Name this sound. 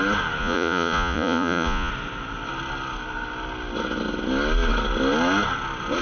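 dirt bike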